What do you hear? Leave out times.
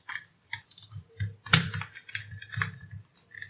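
Irregular clicks, knocks and clatter of small parts being handled on a workbench: transformer leads, a plastic plug connector and multimeter probes bumping and rattling.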